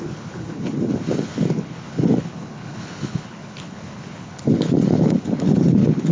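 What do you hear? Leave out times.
Wind rushing over a handheld phone's microphone in uneven gusts while the filmer moves along on a bike ride.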